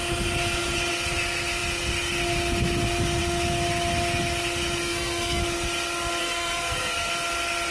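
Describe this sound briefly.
Forklift engine running under load with a steady whine as its hydraulic mast raises a heavy safe.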